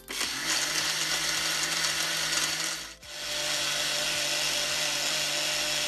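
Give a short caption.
Countertop blender with a glass jar blending yogurt and water into lassi.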